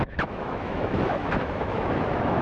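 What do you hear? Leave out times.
Wind rushing over the microphone under an open parachute canopy during a steep turn.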